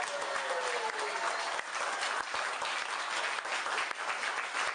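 Audience applauding, a dense patter of clapping that stops abruptly at the end. A voice calls out with a falling pitch over the first second or so.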